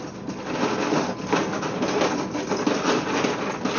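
Small plastic LEGO pieces rattling and clicking without a break as a hand rummages through them in a plastic storage drawer.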